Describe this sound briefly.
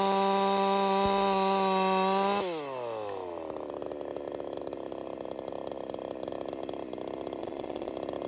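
Jonsered 2149 two-stroke chainsaw, a 50cc racing build, blipped to high revs about half a dozen times in quick succession.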